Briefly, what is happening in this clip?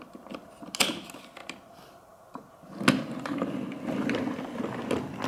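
BRIO wooden toy train pushed by hand along wooden track: the wheels roll with a low rumble, and sharp clicks and knocks sound as the wagons bump and couple together.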